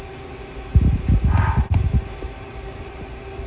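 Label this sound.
microphone noise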